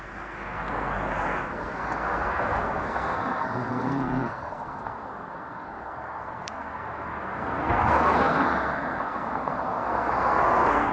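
A few cars passing one after another on the road, their tyre and engine noise swelling and fading in turn.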